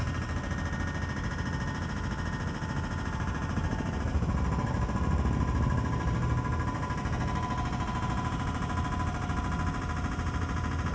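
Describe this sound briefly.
Steady outdoor background noise, heaviest in the low end, with a faint steady machine hum.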